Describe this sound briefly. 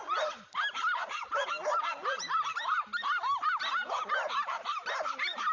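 Several dogs barking without a break, their high-pitched barks overlapping.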